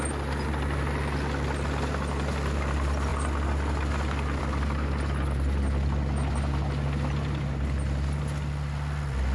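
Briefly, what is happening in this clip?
Diesel engine of a small Komatsu crawler bulldozer running steadily as it pushes soil.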